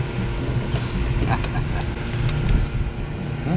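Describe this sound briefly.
Steady machine hum with a low rumble throughout. Scattered light clicks and taps over it come from hands bending bare copper bonding wire and fitting it into a copper lay-in lug clamp.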